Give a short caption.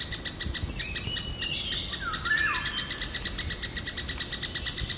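Forest birds.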